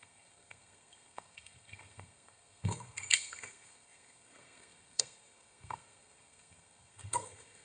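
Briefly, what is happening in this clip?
Hands working on a circuit board: scattered knocks and clicks.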